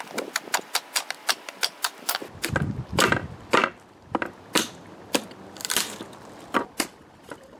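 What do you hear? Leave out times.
A billhook chopping into wood, splitting a weathered board into sticks.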